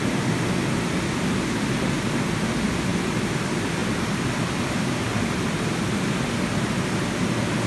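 Steady, even hiss of an indoor swimming pool hall's background noise, with no change throughout.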